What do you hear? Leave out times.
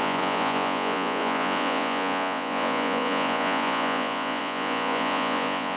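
Bucket truck's engine running with the PTO-driven hydraulic pump working as the aerial boom is lowered: a steady drone with several held whining tones.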